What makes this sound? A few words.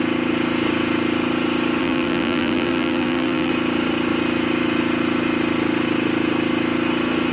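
boat engine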